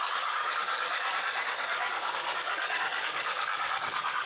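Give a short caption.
Locomotive engine sound from a Hornby model train's DCC sound decoder, played through its small onboard speaker so it is thin with almost no bass.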